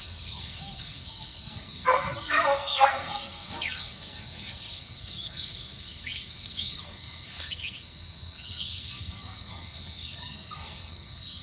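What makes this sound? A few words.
dog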